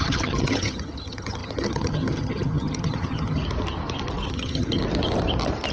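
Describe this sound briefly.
Hawthorn twigs and the sticks of a magpie's nest rustling, scraping and cracking as they are pushed aside.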